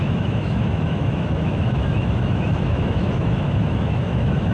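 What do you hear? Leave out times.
Lava fountain erupting from a Kilauea fissure, giving a steady low rumble that holds unbroken throughout.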